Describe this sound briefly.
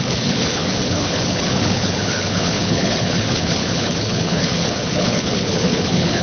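Steady road and rain noise heard inside a car cabin while driving on a highway through heavy rain.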